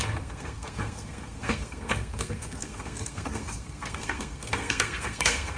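Hands handling a wiring harness and plastic printed parts: scattered light clicks, taps and rustles at an irregular pace.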